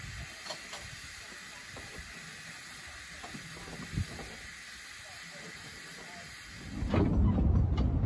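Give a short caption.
Kerr Stuart Wren 0-4-0 saddle-tank steam locomotive.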